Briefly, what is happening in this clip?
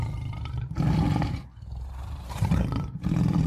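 Tiger roaring in a run of loud bursts, each with deep rumbling low end.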